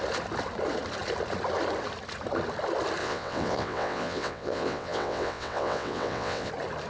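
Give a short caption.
Water splashing steadily as legs flutter-kick at the surface of an inflatable pool.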